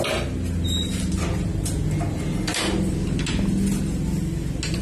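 A few sharp clinks and knocks, the loudest about half a second in and another about two and a half seconds in, from the cup of earthworms and the breeding cage being handled. A steady low hum runs underneath.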